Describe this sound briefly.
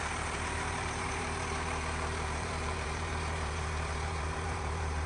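International DT466 inline-six diesel of a 1997 International 4700 truck idling steadily.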